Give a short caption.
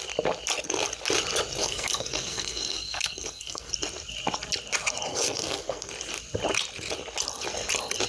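Close-miked crunching and chewing of crisp fried pani puri shells filled with tamarind water, bitten one after another, with frequent sharp, irregular crunches.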